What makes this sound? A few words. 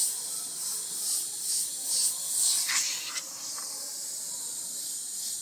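airbrush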